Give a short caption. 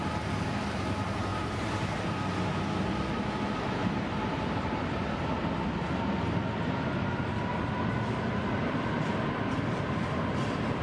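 GB Railfreight Class 66 diesel freight locomotive, with its two-stroke V12 engine, hauling a long train of covered hopper wagons past at close range over a steady rumble. The wagon wheels squeal in long drawn-out tones that slowly rise and fall in pitch.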